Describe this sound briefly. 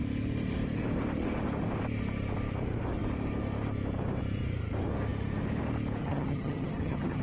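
Honda CRF300L's single-cylinder four-stroke engine running under a rider's throttle, its pitch rising and falling as the revs and gears change. Clatter and scrapes from the rough, overgrown trail run through it.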